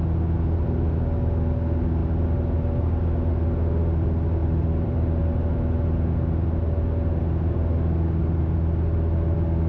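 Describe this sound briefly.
Cessna 172's piston engine and propeller running steadily in flight, heard from inside the cabin. The engine note holds one pitch throughout, with no change in power.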